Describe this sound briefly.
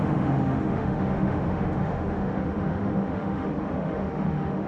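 The Detroit Diesel Series 50 engine of a 2001 Gillig Phantom transit bus running.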